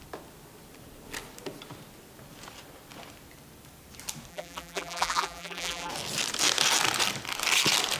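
A few light knocks, then from about four seconds in, loud crinkling of clear plastic wrap being pulled off by hand.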